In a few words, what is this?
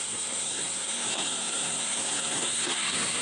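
chopping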